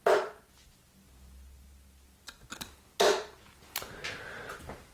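Two steel-tip tungsten darts thudding into a bristle dartboard, about three seconds apart, each a sharp hit with a brief ring. Fainter clicks and knocks fall in between.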